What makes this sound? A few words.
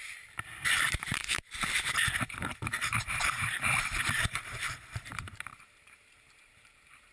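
skis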